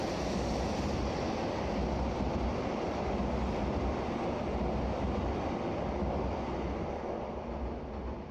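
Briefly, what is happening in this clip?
N700S Shinkansen train departing the station.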